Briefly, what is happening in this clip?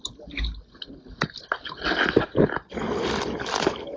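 Water splashing and slapping against the bow of a prone paddle board as it is hand-paddled through choppy water, in irregular bursts of spray.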